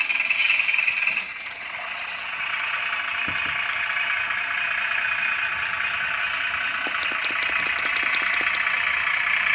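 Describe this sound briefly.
Diesel railbus engine sound from an SWD DCC sound decoder, played through the small onboard speaker of a Heljan AC railbus model.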